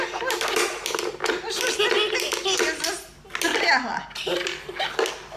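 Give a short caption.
Klask board game in fast play: the ball and strikers clicking and knocking rapidly against the board and its wooden rim, over laughter and voices.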